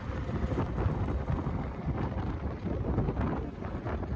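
Wind buffeting and rushing over the microphone from riding on the back of a moving motorbike, a loud, uneven low rumble with no speech.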